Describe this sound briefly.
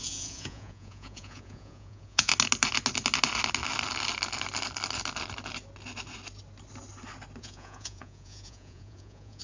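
XPS foam pieces and thin wooden templates being handled and slid on the metal table of a hot-wire foam cutter: scratchy rubbing and sharp clicks.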